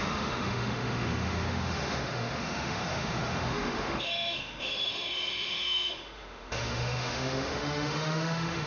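Busy city street traffic: buses and cars passing and pulling away, engines and tyre noise, with an engine's pitch rising near the end. In the middle a steady high-pitched tone sounds for about two seconds.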